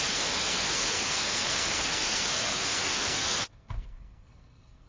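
Loud television-static white noise from a glitch intro effect, cutting off suddenly about three and a half seconds in. A quiet background with a single low thump follows.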